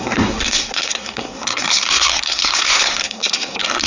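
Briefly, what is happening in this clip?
Foil trading-card pack wrapper crinkling in the hands.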